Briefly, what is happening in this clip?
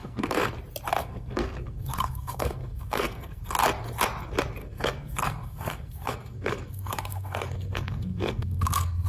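Dry, hard edible clay (Turkistan white) being bitten and chewed in close-up: a rapid, irregular run of loud crunches and crackles.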